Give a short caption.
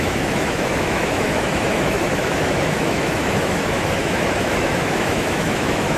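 Heavy rain pouring down onto a paved street and puddles, a steady, even hiss of countless drops splashing on wet ground and water.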